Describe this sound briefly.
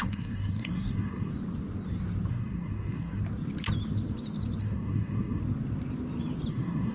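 Sharp clicks and knocks of fishing tackle being handled.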